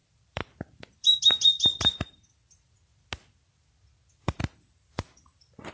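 A bird's quick run of high chirps about a second in, among scattered sharp clicks from a cat lapping water out of a stone trough.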